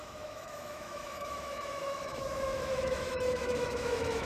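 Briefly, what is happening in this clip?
Train pulling into a station.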